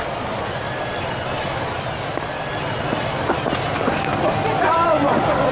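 Steady murmur of a cricket stadium crowd. A few faint sharp knocks come about two-thirds through, as the bat edges the ball, and voices rise from the crowd near the end.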